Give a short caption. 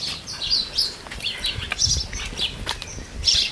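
Small birds chirping and calling.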